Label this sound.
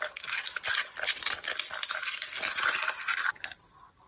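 foil wrapper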